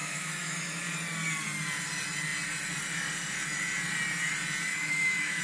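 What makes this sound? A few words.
power saw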